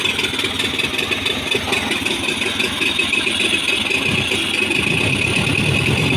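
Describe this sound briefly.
Suzuki DT30 two-stroke outboard motor running in a test barrel of water, its propeller churning the water.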